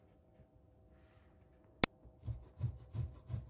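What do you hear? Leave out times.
Tempeh rubbed against a stainless steel box grater.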